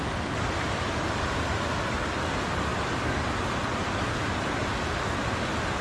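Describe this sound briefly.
Water rushing steadily over a low river weir, a constant even hiss.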